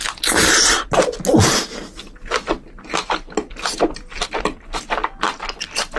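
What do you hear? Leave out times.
Eating sounds from a large mouthful of spicy braised seafood with bean sprouts and rice.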